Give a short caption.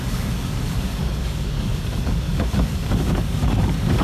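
Automatic soft-touch car wash heard from inside the car cabin: water spraying and the cloth brushes slapping and rubbing against the body and glass over a steady low rumble.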